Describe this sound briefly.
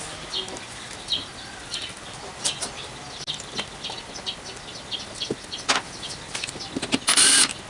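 Hands handling a small motorcycle battery and its wiring connectors in a scooter's plastic battery compartment.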